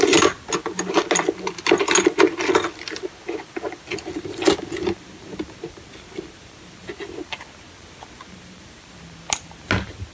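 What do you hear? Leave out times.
Small tools and camera parts being handled: scattered clicks, taps and light rattles in a few short clusters with quiet gaps between.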